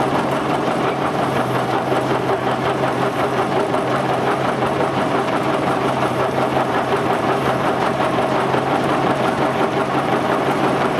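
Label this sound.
engine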